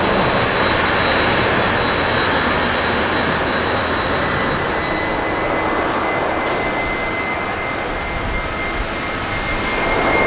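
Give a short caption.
Jet airliner engines at takeoff power.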